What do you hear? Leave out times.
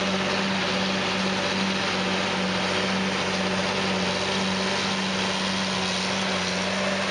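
John Deere tractor's diesel engine running steadily under load as it pulls a digging blade through dry soil, a constant low engine hum.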